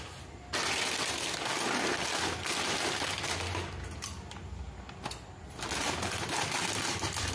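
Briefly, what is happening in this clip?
Plastic foil snack packets crinkling and rustling as they are handled and opened, in loud bursts with quieter stretches between, along with puffed corn snacks shifting about as a hand rummages through them in a bowl.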